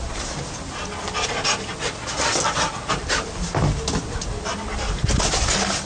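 A pit bull panting hard from the exertion of repeated jumping and hanging training. A few short, sharp sounds come at irregular moments.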